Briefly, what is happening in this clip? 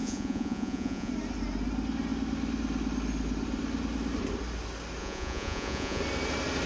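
Fire engine driving on an emergency response: steady engine and road noise throughout.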